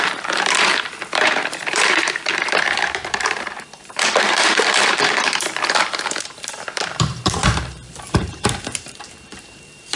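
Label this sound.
blender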